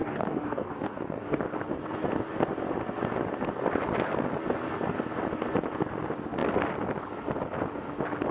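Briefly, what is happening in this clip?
Snowmobile engine running steadily at cruising speed along a trail, a constant drone that wavers slightly in pitch, with many small knocks and rattles throughout.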